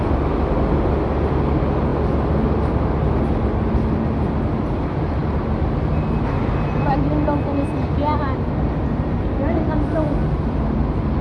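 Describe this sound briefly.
Steady low rumble of idling buses and road traffic, with a faint engine hum throughout.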